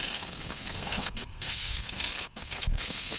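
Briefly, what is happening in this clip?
Compressed-air blow gun hissing in several blasts with short breaks between them, blowing dust and debris out of a refrigerator's condenser coils and compressor compartment.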